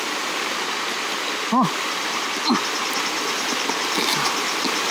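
Hands and a wooden-handled digging tool working loose soil, with light scrapes and ticks against a steady outdoor hiss. A short voice-like cry that rises and falls in pitch comes about two seconds in, the loudest sound here, and a fainter one follows a second later.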